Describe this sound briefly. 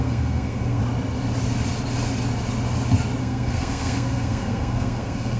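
A steady low background hum, with about five short sharp clicks from a titanium-handled custom flipper knife being handled.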